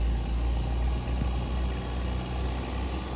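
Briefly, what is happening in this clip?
Kubota B2301 compact tractor's three-cylinder diesel engine running steadily at working speed, driving a rear snowblower that throws snow from its chute.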